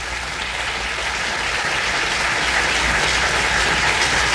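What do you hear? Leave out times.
Audience applauding in a concert hall.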